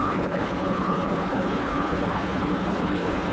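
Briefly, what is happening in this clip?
The diesel engine of a long-reach Samsung excavator running steadily, heard from inside its cab.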